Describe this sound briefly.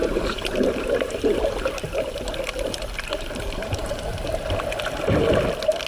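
Moving water and gurgling picked up by a camera held underwater, with two hissy stretches early on and a few sharp knocks.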